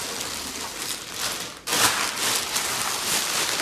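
Clear plastic wrap crinkling and rustling as it is pulled off a ventriloquist figure's head. It breaks off briefly about one and a half seconds in, then comes back louder.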